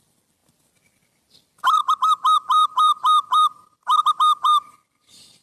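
Zebra dove (perkutut) singing: starting about one and a half seconds in, a rapid run of about eight short cooing notes, a brief pause, then four more.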